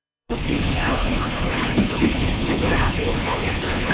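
Steady rumble and hiss of an electric commuter train running along the track, heard from inside the carriage, with indistinct voices talking over it. The sound comes in abruptly about half a second in.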